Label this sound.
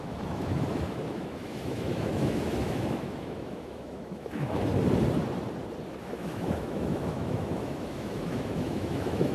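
ocean waves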